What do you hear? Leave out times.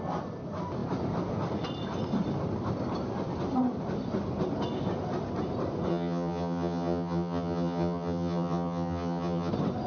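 Puffing Billy narrow-gauge steam train running along the track, heard from one of its open-sided wooden carriages: a steady rattle and clickety-clack of the carriages and wheels on the rails.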